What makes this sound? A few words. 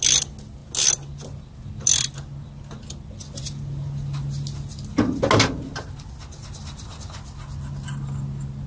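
ratchet wrench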